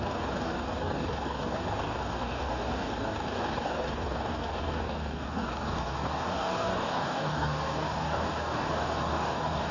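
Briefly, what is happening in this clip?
Detroit Diesel 6V92 two-stroke V6 diesel running steadily at idle after priming.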